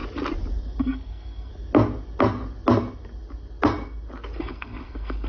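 Stainless steel milk pitcher knocked on the countertop: three sharp knocks about half a second apart, then a fourth about a second later.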